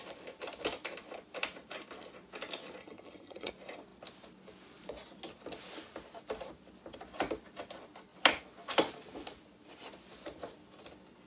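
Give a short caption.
Irregular clicks, taps and knocks of wood and metal as a Mabef M-22 wooden French box easel is handled: the clamp knob and the leg wing nuts are worked and the wooden parts shift against each other.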